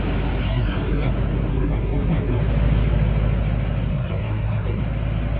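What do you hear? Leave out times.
Engine of a 1957 Chevrolet Bel Air barn find idling steadily, running on its first start after sitting for a long time.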